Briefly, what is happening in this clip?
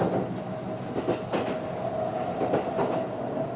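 Kintetsu 9020 series electric train with Mitsubishi IGBT-VVVF control running at speed, heard from on board.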